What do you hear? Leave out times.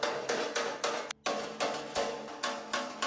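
Hammer blows on a steel chrome bumper.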